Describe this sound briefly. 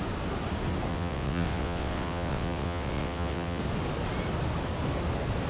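Waterfall plunging into a pool and a shallow river running in rapids over boulders: a loud, steady rush of water that does not change.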